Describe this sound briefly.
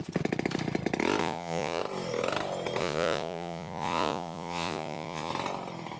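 Stihl two-stroke chainsaw revved in uneven bursts.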